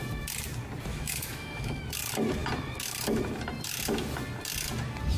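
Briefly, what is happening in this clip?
Ratchet wrench with a 17 mm socket clicking in short repeated strokes as a nut is run down on a car's front steering knuckle.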